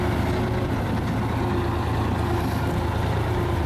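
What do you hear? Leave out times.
Ural tanker truck's engine running steadily as the truck rolls slowly over concrete road slabs.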